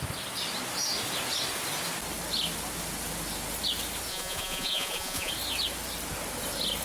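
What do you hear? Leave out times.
Small birds chirping in short high calls again and again.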